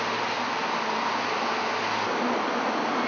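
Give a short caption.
Steady running noise of cargo-handling vehicles on a ro-ro ship's steel vehicle deck: a tractor towing a roll trailer loaded with drums.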